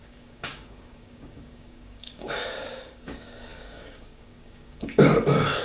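A man breathes out noisily twice, about halfway through and again near the end, the second louder; a fork clicks faintly on a plate near the start.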